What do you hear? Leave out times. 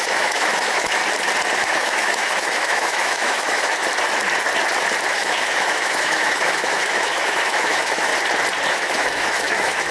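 Audience applauding after a live piece ends.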